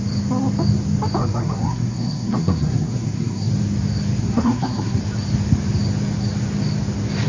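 Easter Egger hens giving a few soft, short clucks while dust bathing, over a steady low hum. A cricket chirps evenly in the background.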